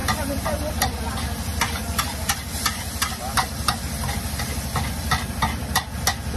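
Metal spatula clinking and scraping on a flat iron tawa as paneer chaat is stirred and chopped. The sharp clinks come irregularly, about two or three a second, over a light sizzle and a low steady hum.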